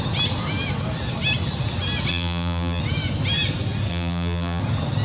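A macaque giving a quick series of short, high, arching squealing cries, about six or seven of them, that stop about four seconds in. A steady low rumble runs underneath.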